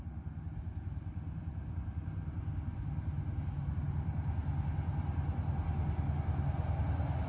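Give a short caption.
A freight train's diesel locomotive horn sounds four blasts.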